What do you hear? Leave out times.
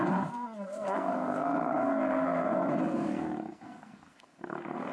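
Cape buffalo bellowing in distress while lions pull at it: two long, drawn-out calls.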